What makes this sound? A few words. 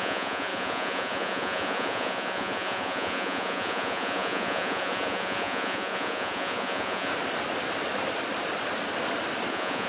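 rain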